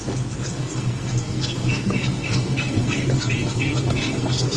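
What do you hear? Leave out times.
Many birds chirping and singing in quick short calls, over a steady low rumble of the model freight train's wagons rolling along the track.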